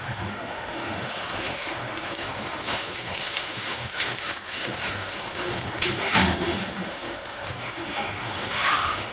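Aloo paratha sizzling in ghee on a hot iron tawa, cooking slowly, with a few short clicks of a steel spatula against the griddle, the loudest about six seconds in.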